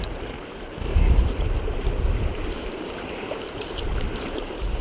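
Fast river current rushing over rocks close by. Gusts of wind buffet the microphone about a second in and again near the end.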